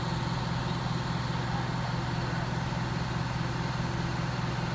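Fire truck diesel engine running at a steady speed, a constant low drone.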